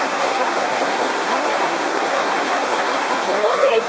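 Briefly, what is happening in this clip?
Whitewater river rapids rushing over rocks.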